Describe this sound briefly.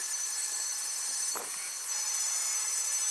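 Cordless power sander running steadily with a high whine as it sands down old painted slats.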